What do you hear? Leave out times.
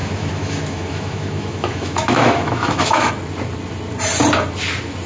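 A steel cleaver and metal tongs knocking and clinking on a wooden chopping board as grilled chicken is cut and served.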